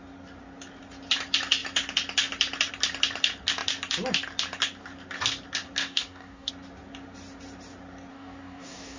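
Aerosol spray-paint can fired in quick short taps on the nozzle, about four or five a second for a couple of seconds and then more sparsely, spattering specks of paint for stars. Near the end comes one steady spray lasting about a second.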